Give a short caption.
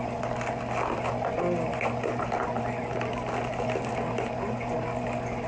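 Aquarium water bubbling steadily from a stream of air bubbles, over the steady low hum of the tank's pump.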